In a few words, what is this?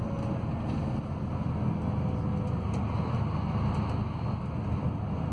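bus engine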